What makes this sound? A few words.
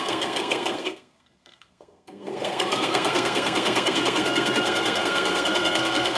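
sewing machine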